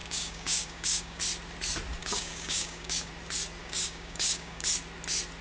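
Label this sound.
spray bottle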